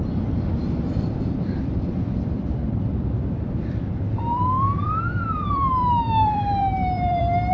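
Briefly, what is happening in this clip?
Steady rumble of road traffic.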